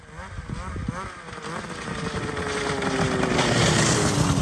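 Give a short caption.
Snowmobile with a Straightline Performance ultralight aftermarket muffler making a full-throttle pull.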